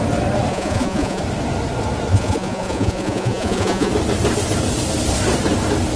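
Gas wok burner running with a steady low rush under a wok of ground pork frying, with sizzling and a few scrapes of a metal ladle against the wok around the middle.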